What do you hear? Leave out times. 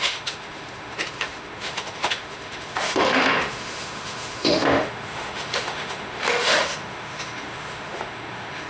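Cardboard box and plastic wrapping being handled and opened: scattered rustles and scrapes of packaging, with a few sharp knocks as the box is set down or tapped.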